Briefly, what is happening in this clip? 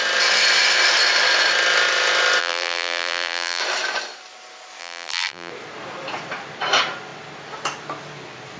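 Wood lathe turning a wooden cup blank while a hand-held chisel cuts into it: a loud, steady scraping hiss of the steel on the spinning wood.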